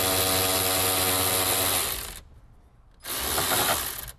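Cordless drill with a 10 mm socket spinning out a dash bolt: the motor runs steadily for about two and a half seconds, stops, then runs again briefly about a second later.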